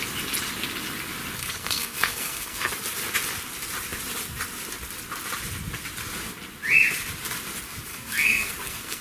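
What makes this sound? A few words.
bird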